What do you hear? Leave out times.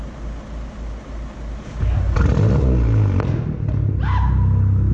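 VW Golf R's turbocharged 2.0-litre four-cylinder through a custom straight-pipe exhaust with no cats or resonators: a low, pulsing rumble.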